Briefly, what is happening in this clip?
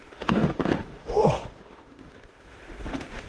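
Mountain bike (Commencal Meta Trail 29) clattering down a very rocky trail with steps and drops: a continuous, irregular rattle and knocking of tyres, chain and frame over the rocks.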